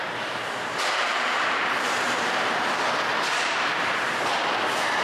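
Ice hockey play in an echoing indoor rink: a steady noisy rush with occasional sharp cracks and thuds of sticks, puck and boards. The noise steps up about a second in.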